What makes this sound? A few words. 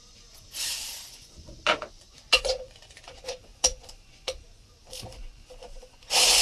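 power ratchet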